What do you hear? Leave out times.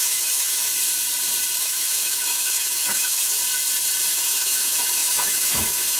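Beef steaks frying in rendered lamb-tail fat in a hot Etalon roaster under a stainless steel lid, with the stove switched off. It is a steady sizzling hiss with a few faint pops.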